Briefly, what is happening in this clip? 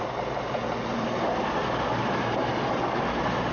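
CrossCountry Voyager diesel multiple unit passing along the platform.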